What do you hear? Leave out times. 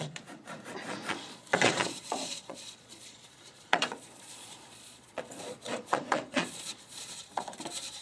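Handling noise from an IBC boiler's combustion blower and burner assembly being unplugged and lifted out of the cabinet: irregular scraping, rubbing and knocks of metal parts.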